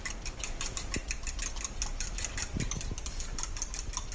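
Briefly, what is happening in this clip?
A utensil whisking pancake batter in a ceramic bowl: rapid, even clicks against the bowl over a steady low rumble.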